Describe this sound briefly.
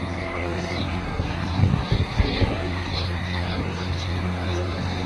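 Outdoor ambience: birds chirping over a steady low hum.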